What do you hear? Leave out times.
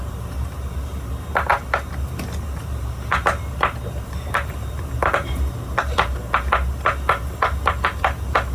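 A silicone push-pop fidget toy having its bubbles pressed, each one giving a sharp little pop.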